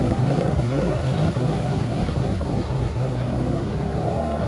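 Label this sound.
engine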